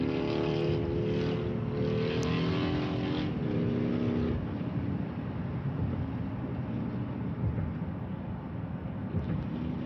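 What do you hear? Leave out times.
Motorcycle engine running close alongside, its pitch shifting slowly.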